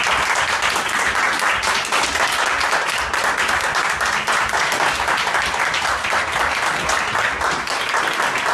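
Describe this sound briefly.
A small audience applauding, many hands clapping at once.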